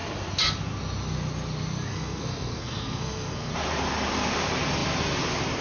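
A metal spoon stirring chunky sambal in a stainless steel wok, with sharp clinks of spoon on wok about half a second in and twice close together near the end, over a steady low rumble.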